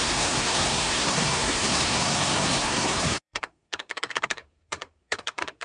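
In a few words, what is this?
rushing noise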